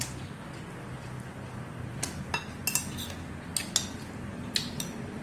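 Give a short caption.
A metal spoon clinking and scraping against ceramic plates and a bowl as food is served.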